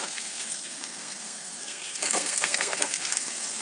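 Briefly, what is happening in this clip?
Paneer kofta balls deep-frying in mustard oil in a small pan: the oil sizzling around them, with scattered sharp clicks of a steel ladle against the pan as the balls are scooped out.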